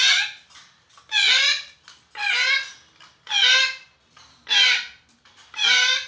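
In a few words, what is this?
parrot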